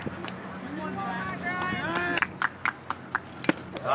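Voices of spectators and players calling out across the field, then a quick run of hand claps, about five a second, in the second half.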